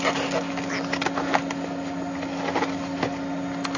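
Plastic shipping pouch crinkling and rustling as it is cut and pulled open with a folding knife, with scattered small clicks and taps, over a faint steady hum.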